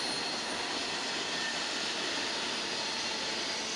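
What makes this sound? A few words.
freight train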